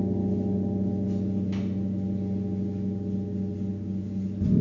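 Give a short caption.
Large suspended gongs ringing in a dense wash of overlapping tones.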